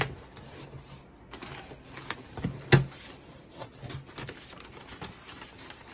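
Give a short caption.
A cardboard shipping box being opened by hand: irregular crackling, scraping and clicking of cardboard flaps and paper.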